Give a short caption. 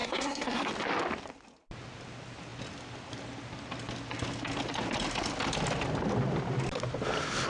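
Mountain bikes ridden down a dirt forest trail past the microphone: several loud stretches of tyre noise on dirt, with sharp knocks over bumps.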